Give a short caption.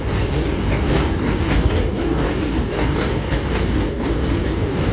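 New York City subway train of R160 cars on an elevated line, its wheels clicking rapidly over the rail joints. It fades steadily as it draws away.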